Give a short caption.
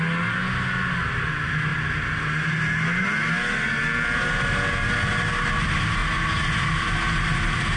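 Snowmobile engine running under way, its pitch rising and falling again and again as the rider works the throttle, over a steady rushing noise.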